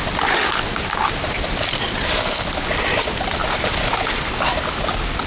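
Scattered light scuffs and rustles as rubber swim flippers are handled and feet shuffle on dry, stony ground, busiest in the first few seconds.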